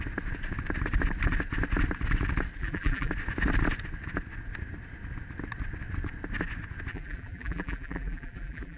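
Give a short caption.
Wind rushing over a camera moving fast along a dirt trail, with constant rattling and knocks from the jolting ride.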